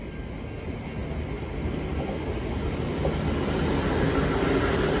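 A V/Line VLocity diesel railcar train rolling in past the platform, its engine and wheel rumble growing steadily louder over the first few seconds and then holding.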